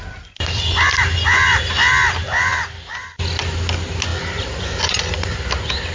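Crow cawing, a run of about six caws at roughly two a second, with a few sharp clicks.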